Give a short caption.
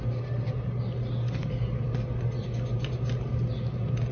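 Pencil scratching across paper in many short strokes, over a steady low hum.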